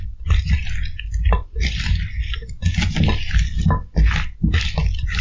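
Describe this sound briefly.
Dressed cucumber slices being stirred and turned with a spatula in a porcelain bowl.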